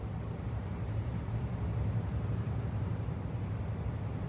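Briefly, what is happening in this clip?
Scania V8 truck driving on the road, its engine and road noise heard as a steady low drone from the cab.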